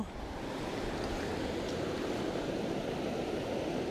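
River water rushing steadily over rocks in a rapid.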